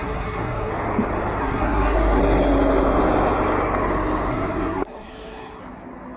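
A truck passes on the road close by. The traffic noise swells to its loudest about two and a half seconds in, eases off, and then drops off abruptly about five seconds in.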